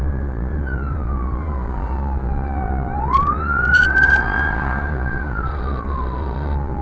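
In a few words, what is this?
siren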